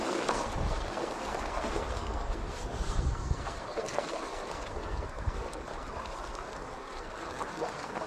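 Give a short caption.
Water of a shallow, rocky river running and swirling, a steady rushing noise that swells and eases.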